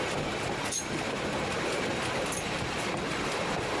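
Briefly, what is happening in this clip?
Steel wheels of a small two-axle railway wagon rolling along the rails, heard close up: a steady rumble with a few irregular sharp clicks and brief squeaks from wheel and rail.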